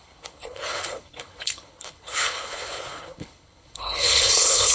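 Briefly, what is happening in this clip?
A person eating kimchi ramen porridge from a spoon.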